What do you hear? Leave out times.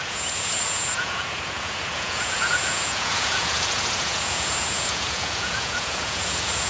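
Outdoor ambience.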